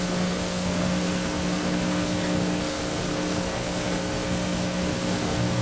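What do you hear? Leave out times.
Steady electrical mains hum over a constant hiss, unchanging throughout, with no other sound.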